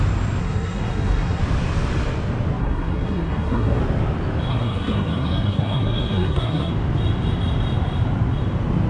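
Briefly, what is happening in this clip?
Steady city street traffic.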